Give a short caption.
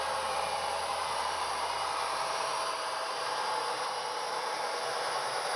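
Steady simulated EMD diesel engine sound from the SoundTraxx Econami decoders of two HO-scale Athearn SD40-2 model locomotives, played through small sugar-cube speakers as the models run.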